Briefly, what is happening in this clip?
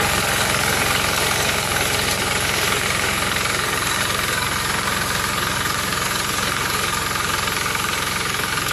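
Walk-behind mini tiller engine running steadily while driving a paddy reaper attachment through standing rice.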